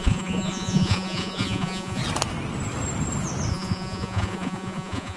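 Birds singing: a high series of quick notes falling in steps, heard twice, over a steady low rumble of noise, with a sharp click about halfway through.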